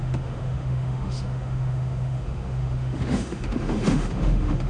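A steady low hum that fades about three seconds in, followed by a brief stretch of rustling.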